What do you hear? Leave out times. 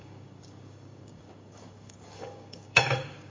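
Metal kitchenware clattering: tongs, pans and pots knocking and clinking in scattered bursts.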